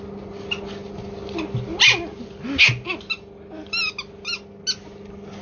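A golden retriever puppy chewing a squeaky rubber duck toy: two loud, sharp squeaks about one and a half and two and a half seconds in, then a quick run of short, higher squeaks. A steady low hum runs underneath.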